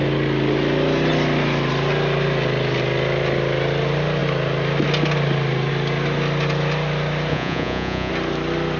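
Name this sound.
UTV engine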